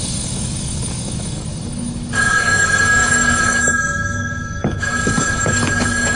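Push-button desk telephone ringing in two rings, the second stopping as the receiver is lifted. A short knock falls between the rings, and a low steady hum runs underneath.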